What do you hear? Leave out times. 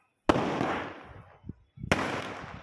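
Ayyan 'Dil Maange More' aerial firework going off.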